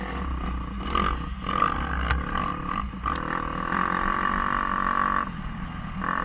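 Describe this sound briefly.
Dirt bike engine heard on board while riding a motocross track, its note rising and falling with the throttle.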